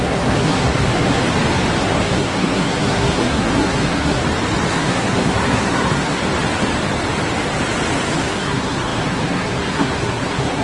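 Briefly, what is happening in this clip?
Steady rushing noise of wind and sea surf, even and unbroken, with no distinct calls, splashes or other events.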